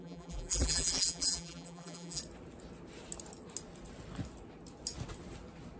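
Light jingling and clicking of small hard objects, loudest in a short flurry about half a second in, followed by a few scattered clicks.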